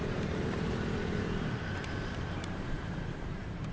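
Street traffic: motor vehicle engines running past, with one engine close by that drops away a little before halfway through.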